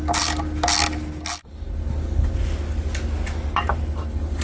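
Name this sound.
ratchet wrench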